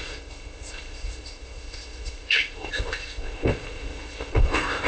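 Small folding tripod stand being handled: four light, separate clicks and taps, the sharpest about halfway through, as its parts snap and it is set down.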